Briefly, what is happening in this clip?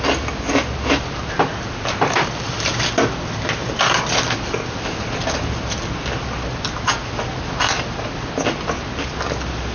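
Close-up crunching and chewing of lime Flamin' Hot Cheetos in the mouth.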